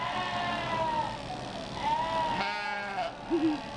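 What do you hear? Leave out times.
A sheep in a shearing stand bleating repeatedly while it is shorn.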